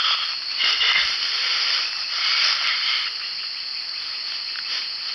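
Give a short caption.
Steady high chorus of insects.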